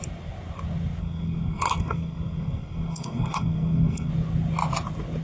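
Several scattered clicks from a computer mouse and keyboard, over a low steady hum.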